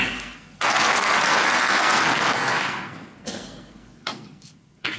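Audience applauding in a snooker arena: the clapping starts about a second in, lasts about two seconds and dies away. A few sharp knocks follow near the end.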